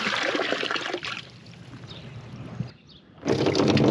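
Water running from the new water line into a horse trough as it fills, a steady splashing trickle. It goes quieter after about a second and a half and drops out briefly about three seconds in. It then comes back with a low steady hum under it.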